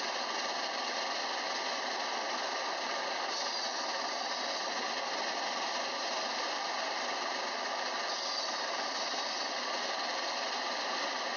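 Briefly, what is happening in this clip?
Pence Bull Pup steam traction engine running steadily: a small steam shovel swing engine driving an early crossmount gas-tractor gear transmission, giving an even mechanical running clatter.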